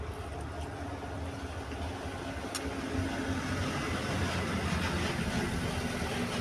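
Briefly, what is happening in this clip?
Street traffic going past.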